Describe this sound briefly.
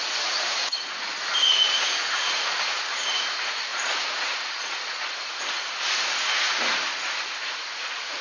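Sawmill lumber-sorting machinery running: conveyors, rollers and chains carrying boards in a steady, loud industrial din.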